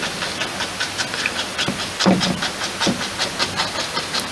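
Fan brush dabbing acrylic paint onto the painting surface: faint, quick light taps, about four or five a second, with one louder knock about two seconds in.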